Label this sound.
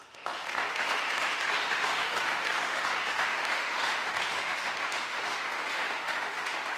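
applause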